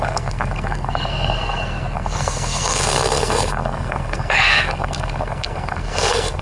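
A person slurping hot spicy fish stew from a spoon: three short breathy slurps over a steady low hum.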